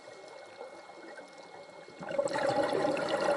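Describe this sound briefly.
Scuba diver breathing through a regulator underwater.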